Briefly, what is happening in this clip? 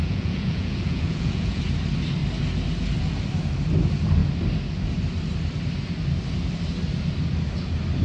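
Car driving: a steady engine and road rumble heard from inside the cabin.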